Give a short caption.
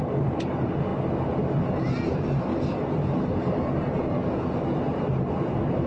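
Steady cabin noise of a jet airliner in cruise: the even rush of airflow and engines with a low hum running under it.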